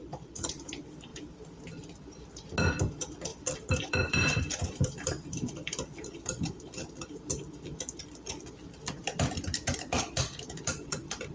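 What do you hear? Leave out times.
Wire whisk mixing banana bread batter in a glass mixing bowl, its wires rapidly clicking and scraping against the glass.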